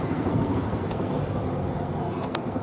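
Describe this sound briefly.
A steady low motor drone.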